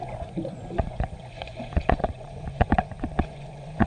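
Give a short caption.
Underwater sound picked up by a camera beside a sardine bait ball.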